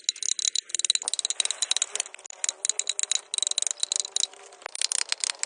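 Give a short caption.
Wood being worked by hand with a carving tool: a fast, uneven run of small clicks and scrapes as the tool cuts into the wood.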